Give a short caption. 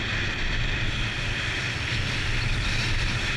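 Steady hiss of sliding over snow on a downhill run, with low wind rumble on the microphone.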